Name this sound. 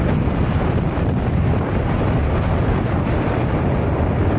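street traffic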